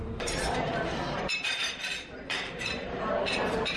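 Breakfast-room clatter: dishes and cutlery clinking, with several sharp clinks, over background chatter.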